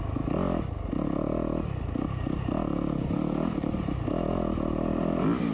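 Dirt bike engine running as the bike is ridden slowly, the revs rising and falling a couple of times.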